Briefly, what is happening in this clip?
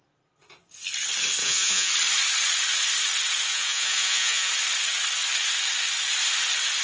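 A whole marinated chicken goes into hot mustard oil in a karai.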